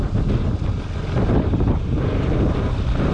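Bajaj Pulsar RS200's single-cylinder engine running on the move, under steady wind noise on the microphone.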